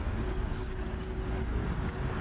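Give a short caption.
Steady city traffic: the low rumble of cars and buses on a busy boulevard as a large group of cyclists rides past, with voices mixed in.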